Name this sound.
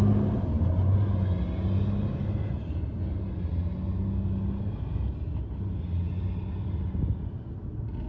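truck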